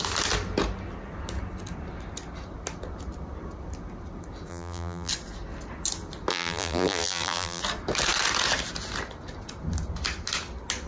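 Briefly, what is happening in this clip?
Kraft paper bag rustling and crinkling as it is handled and folded by hand, in several bursts with a few sharp taps between them.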